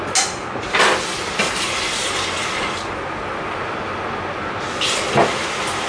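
Steady hiss of a pancake frying in a pan, with a few sharp knocks and clinks of dishes at the sink: a couple in the first second or two, and two more about five seconds in, the last the loudest.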